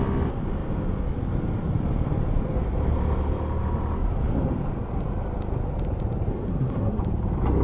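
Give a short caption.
Motorcycle ridden at road speed: its engine runs under a heavy rumble of wind and road noise.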